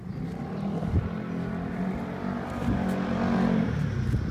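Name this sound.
vehicle engine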